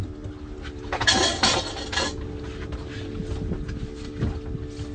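Boat engine running with a steady hum under a low rumble, with scattered knocks and clinks of gear being handled and a loud rushing burst about a second in.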